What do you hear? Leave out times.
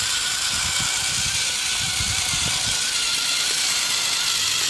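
Small electric motor and gearing of a homemade RC model tractor whirring steadily as it pulls a miniature harrow through sand.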